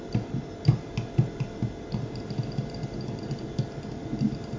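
A miniature wire whisk clicking against a small glass bowl in quick, irregular strokes as it beats an egg mixture, with soft low taps among the clicks.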